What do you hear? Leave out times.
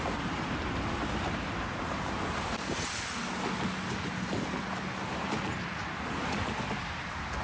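Steady rush of road traffic on a bridge, mixed with wind buffeting the microphone.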